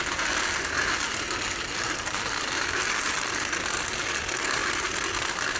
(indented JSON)
{
  "title": "Lexington Ave, New York, NY, USA - A Walker without Wheels",
  "date": "2022-03-21 11:20:00",
  "description": "A senior is moving along the sidewalk with a walker missing two wheels producing this sound of metal scraping the concrete.",
  "latitude": "40.75",
  "longitude": "-73.98",
  "altitude": "14",
  "timezone": "America/New_York"
}